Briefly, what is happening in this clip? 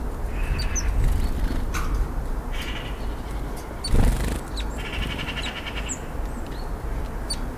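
Small birds chirping.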